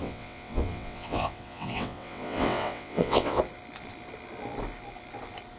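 Light scratchy strokes of a small sanding pad on the edge of a plastic model kit part, mixed with scattered clicks and taps of the plastic being handled; the sharpest clicks come in a cluster about halfway.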